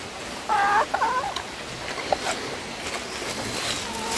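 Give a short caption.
A hen clucking faintly.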